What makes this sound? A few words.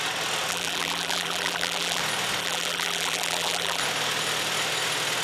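tractor engine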